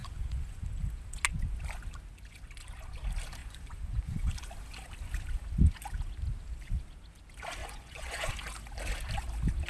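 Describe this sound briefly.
Hands and bare feet sloshing and squelching in shallow muddy water while feeling for fish.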